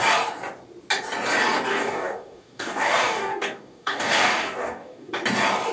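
A spoon scraping round an enamel saucepan of boiling millet as it is stirred: about six scraping strokes, roughly one a second.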